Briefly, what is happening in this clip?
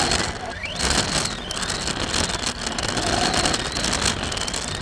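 On-board sound of a radio-controlled touring car racing on a carpet track: a steady mechanical running noise with a faint motor whine rising and falling as the throttle changes, and frequent short dips when it lifts off.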